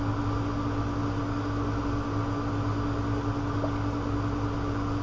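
Steady room hum and hiss with one constant low tone.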